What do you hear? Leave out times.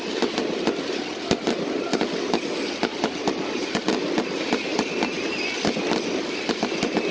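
Aerial fireworks display: shells launching and bursting in rapid succession, many sharp bangs and crackles over a continuous rumble.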